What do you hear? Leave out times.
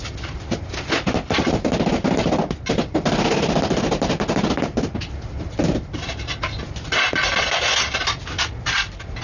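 Tile-laying work on a mortar floor bed.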